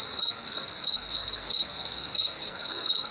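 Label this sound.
cricket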